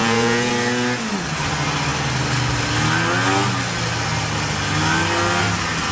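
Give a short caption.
Snowmobile two-stroke engine running at a steady pitch while riding along a trail.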